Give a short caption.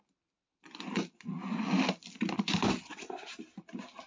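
Cardboard carton being opened by hand: a few faint ticks.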